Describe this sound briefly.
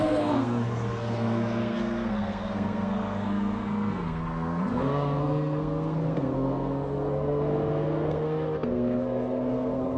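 A high-performance car engine accelerating hard.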